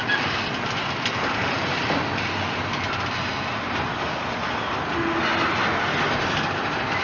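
Norfolk Southern double-stack intermodal train's well cars rolling past: a steady rumble of steel wheels on rail with a few faint clicks.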